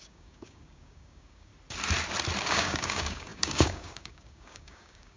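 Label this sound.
tissue paper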